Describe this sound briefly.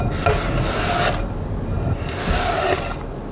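Metal bench scraper scraping chopped white chocolate across a cutting board and into a glass bowl: two scraping strokes.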